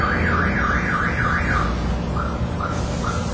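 Car alarm sounding: a siren tone wailing up and down about three times a second, switching about one and a half seconds in to short repeated chirps, over a steady low rumble.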